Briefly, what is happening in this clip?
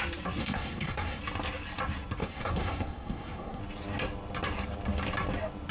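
Black spatula scraping and tapping against the inside of a stainless steel pot while stirring, in irregular clicks and scrapes.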